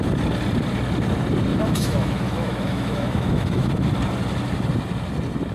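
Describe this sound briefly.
Sperry rail-inspection hi-rail truck running on the track with a steady engine hum.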